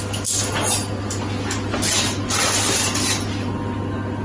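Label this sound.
aluminium foil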